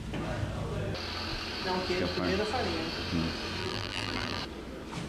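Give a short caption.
Metal spoon knocking and scraping against a glass baking dish while food is spread in layers.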